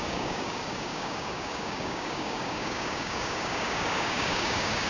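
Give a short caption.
Ocean surf.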